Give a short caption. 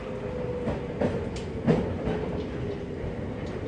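Running sound inside a JR 185 series electric train's motor car, heard from the vestibule: steady rumble with the wheels clicking over rail joints, and motor and gear whine slowly falling in pitch as the train slows.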